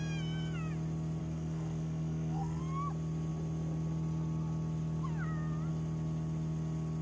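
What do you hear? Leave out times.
Tourist boat's motor running steadily with a constant low drone.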